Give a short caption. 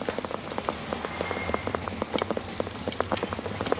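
Rain falling.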